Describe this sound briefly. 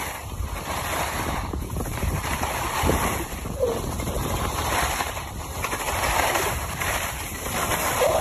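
Wind rushing over a handheld phone's microphone while skiing downhill, mixed with skis scraping over firm groomed snow.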